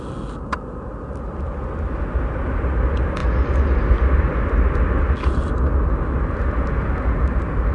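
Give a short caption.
Boeing C-32A (military 757-200) landing, its Pratt & Whitney PW2040 turbofans whining with a falling pitch as it passes, under a steady rushing roar.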